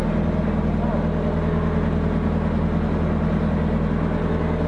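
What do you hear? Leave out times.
Fishing boat's engine running steadily with a low, even drone.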